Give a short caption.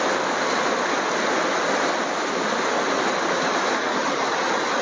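A steady, loud rushing noise with no rhythm or change in level.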